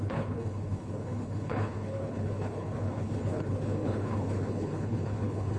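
Stainless steel milk pitcher knocked twice on the counter, about half a second and one and a half seconds in, settling the steamed milk's foam before pouring. A steady low hum of café machinery runs underneath.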